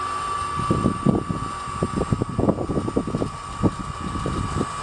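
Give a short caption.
Maxon tuck-under lift gate deploying.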